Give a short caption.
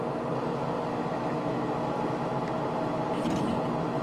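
Laser cutter just switched on.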